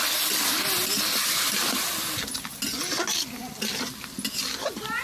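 Ground spices, onions and tomatoes sizzling in hot oil in a metal wok (karahi), loudest in the first two seconds and then dying down, while a metal spatula stirs and scrapes through them, clicking against the pan a few times in the second half.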